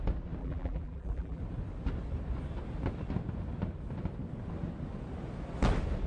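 Fireworks show: a continuous low rumble of aerial shell bursts, with several sharper bangs, the loudest near the end.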